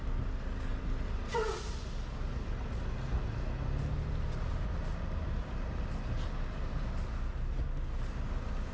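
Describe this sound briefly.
Semi truck's diesel engine running at low speed, heard from inside the cab while the truck reverses a trailer toward a loading dock.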